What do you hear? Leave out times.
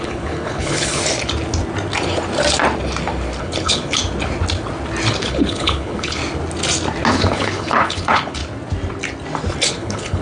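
People slurping instant noodles and eating, with chopsticks and utensils clicking against bowls and plastic food containers.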